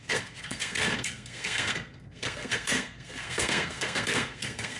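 Ice block rubbed back and forth over a metal baking sheet, making quick scraping strokes at about three a second, with a short pause about two seconds in.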